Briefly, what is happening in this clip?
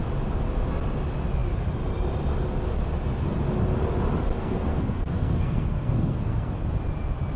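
Motorcycle engine running steadily at low riding speed, a continuous low rumble with a faint whine over it.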